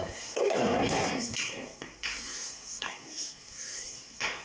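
Wooden rolling pin rolling and knocking on a work surface while a thin round of gözleme dough is rolled out and lifted by hand: a scattering of sharp taps with soft rubbing between them, and a louder knock about half a second in.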